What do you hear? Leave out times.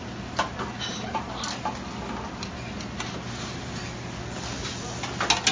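Pasta and sauce being stirred in a sauté pan on a gas range in a restaurant kitchen, over a steady low hum.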